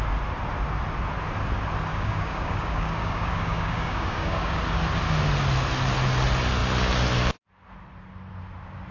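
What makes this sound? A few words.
traffic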